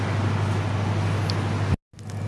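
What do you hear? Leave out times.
Charcoal embers crackling with scattered small pops beneath a grilling carp, over a steady low hum.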